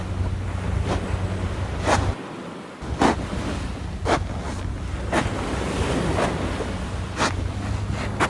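Footsteps crunching on a shell-strewn beach, about one step a second, over a steady background hiss and a low hum.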